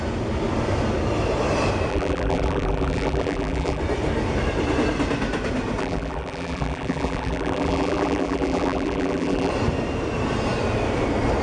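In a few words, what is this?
freight train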